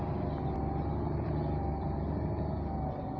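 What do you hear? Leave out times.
Heavy diesel engine of a loaded ten-wheeler truck running steadily.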